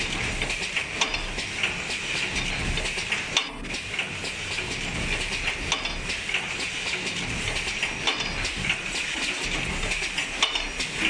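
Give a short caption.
Double-station paper cup forming machine running, making paper souffle or baking cups: a steady, dense metallic clatter of many small clicks.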